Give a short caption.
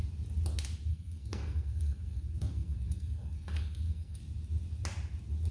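Wood logs burning in an open fireplace, crackling with about a dozen sharp pops at irregular intervals over a steady low rumble.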